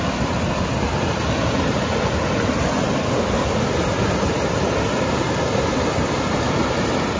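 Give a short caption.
A small waterfall pouring over rock in two streams.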